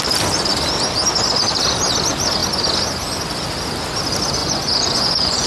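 Natural outdoor ambience: a steady, high-pitched rapid chirping over a low rushing background, with the chirping growing louder near the end.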